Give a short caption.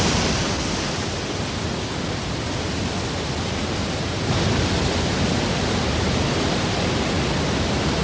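Roaring Meg waterfall: water pouring and crashing down a rock face in a loud, steady rush.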